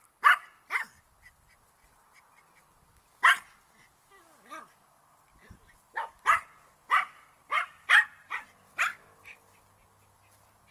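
Pomeranian barking in short, sharp yaps: three quick barks, a single one a few seconds later, then a run of about seven barks in quick succession.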